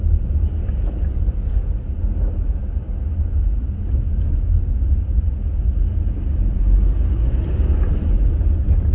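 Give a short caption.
Steady low rumble of engine and tyre-on-snow road noise inside the cabin of a Subaru Crosstrek on Blizzak winter tyres, driving along a snow-covered road.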